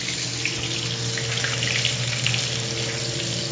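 Breaded fish frying in hot oil in a black skillet: a steady sizzle dotted with small crackles, over a low steady hum.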